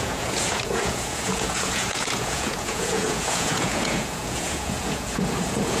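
Leather rustling as a tall over-the-knee leather boot is pulled on over leather trousers, with scattered light clicks and a brief cluster of sharper ticks about two seconds in.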